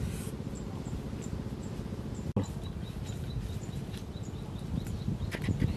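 Outdoor ambience: a steady low rumble under small, high, evenly repeated chirps from an insect or bird. The sound cuts out abruptly for an instant about two seconds in, after which the chirps come faster and lower.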